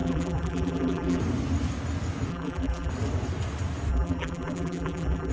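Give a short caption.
Pileated woodpecker excavating a nest cavity in a tree trunk.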